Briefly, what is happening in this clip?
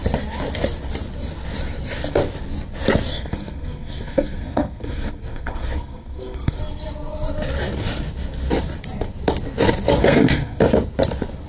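A cardboard shipping box being cut and pried open with a knife blade and fingers: the blade scrapes over the tape and cardboard, and the flaps rustle and tear in irregular bursts.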